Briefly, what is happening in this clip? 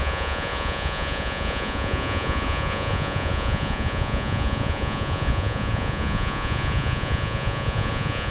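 Handheld hair dryer running steadily, blowing on a customer's hair: a loud, even rush of air over a low motor hum.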